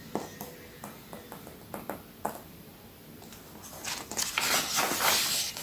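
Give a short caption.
Soft handling of a glossy paper catalogue: fingertips and nails brushing and tapping the pages, with page turns rustling a few times.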